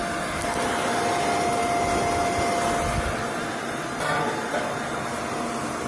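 Small internal cooling fan of an opened IGBT inverter welding machine running: a steady whir with a constant hum tone, loud for its size. A knock comes about halfway through, with a lighter one just after.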